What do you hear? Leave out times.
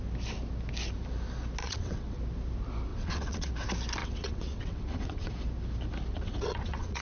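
The edge of a card scratching and tapping on wet watercolour paper in a few short, scattered strokes, scraping paint away to make rock textures, over a steady low hum.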